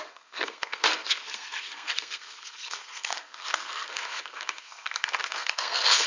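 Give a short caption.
Hands unboxing a boxed leather belt: cardboard box parts tapping, scraping and sliding against each other.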